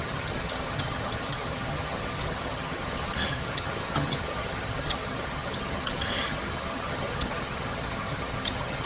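Light, irregular clicks of the painting input device as the paint is dabbed on, several in quick succession in the first second or so and sparser after. A faint, steady, high hiss lies under them.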